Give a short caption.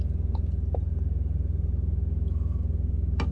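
Steady low rumble of a semi truck's diesel engine idling, heard inside the cab, with a few faint clicks.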